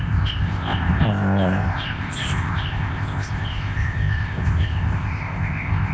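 A small bird calling: a quick run of short, high, falling chirps, about three a second, that slows and stops about four and a half seconds in.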